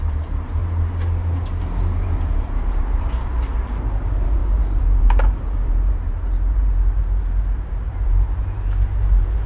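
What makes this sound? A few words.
traffic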